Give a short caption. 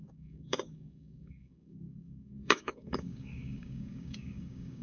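Metal parts of a pipe cutter (pins, bolts, carriage and cast frame) clinking against each other and against a concrete floor as they are handled and set down.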